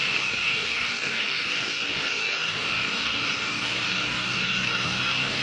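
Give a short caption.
Motorcycle engine heard on board while riding a track, rising and falling in pitch as the bike speeds up and slows through the corners, over a steady rush of wind.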